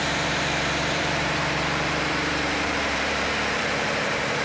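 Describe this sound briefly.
A fishing boat's inboard diesel engine running steadily, heard close up inside its engine room as a loud, constant mechanical din.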